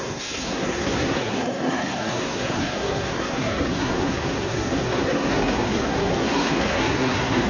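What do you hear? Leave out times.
Double-stack intermodal well cars of a freight train rolling past: a steady, loud rumble of steel wheels on rail, with brief high wheel squeals now and then.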